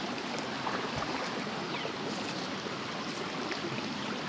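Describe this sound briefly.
Shallow rocky forest stream flowing steadily over stones.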